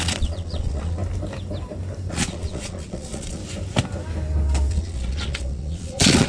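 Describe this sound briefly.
Chickens clucking.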